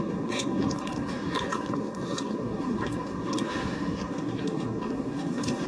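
A person chewing escargot, with many small wet mouth clicks over a faint steady hum. There is a louder knock about five and a half seconds in.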